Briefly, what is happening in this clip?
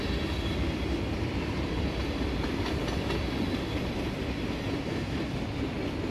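Freight cars of a passing Norfolk Southern mixed freight train rolling by on the rails with a steady rumble.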